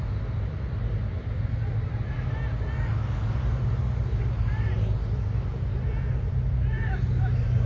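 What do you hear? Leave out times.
Outdoor football match sound: scattered shouts and calls from players on the pitch over a steady low rumble.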